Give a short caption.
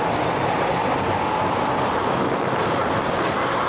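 Steel roller coaster train climbing its lift hill: a steady clatter and rumble of the lift chain and the cars.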